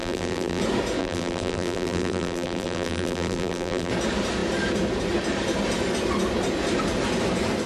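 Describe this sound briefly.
Freight train of tank cars rolling past close by: a loud, steady noise of steel wheels running on the rails.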